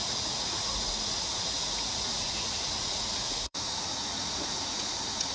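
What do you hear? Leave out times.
Steady high chirring of an insect chorus, an even unbroken hiss with a few faint clicks over it.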